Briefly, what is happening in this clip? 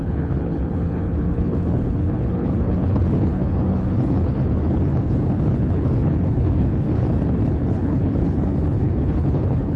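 2020 Yamaha MT-10's crossplane inline-four on its stock exhaust running at motorway cruising speed, heard from the rider's seat under heavy wind rush.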